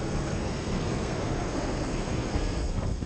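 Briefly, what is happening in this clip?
Loud, steady rush of wind buffeting the microphone, mixed with the jump plane's engine, at the open door of a small plane in flight as skydivers climb out and exit.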